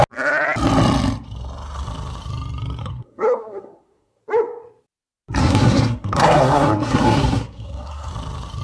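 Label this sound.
cattle, lion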